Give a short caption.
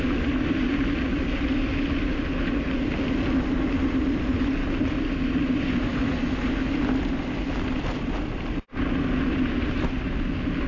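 Wind rushing over the microphone and the rumble of tyres on a dirt descent.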